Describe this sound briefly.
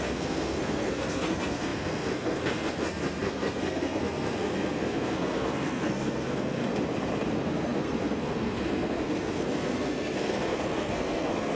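Freight train of boxcars and flatcars rolling past at speed: a steady rumble of wheels on rail with a clickety-clack over the rail joints.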